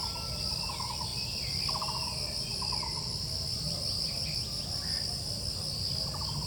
中路坑, 桃米里, 埔里鎮 - Bird and insects
Sound of insects, Bird sounds, in the morning, Crowing sounds
Zoom H2n MS+XY
Puli Township, 手作步道